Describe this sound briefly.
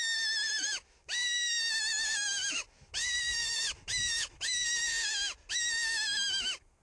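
A mouth-blown hunting call (lockpipa) sounded close by in eight long, wavering squeals, each falling in pitch.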